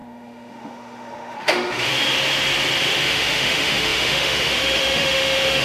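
A woodshop machine is switched on with a click about one and a half seconds in, then runs steadily with a whine over a rush of air. Before that there is a fainter steady hum.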